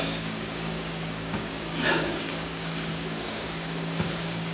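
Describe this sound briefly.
Steady low hum of room ventilation.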